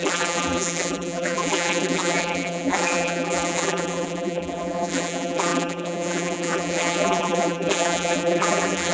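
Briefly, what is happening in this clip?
Badminton rackets striking the shuttlecock in a rally.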